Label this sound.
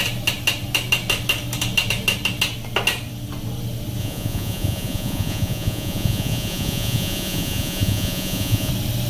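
griddle cooking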